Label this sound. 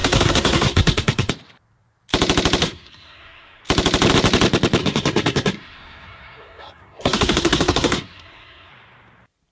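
machine gun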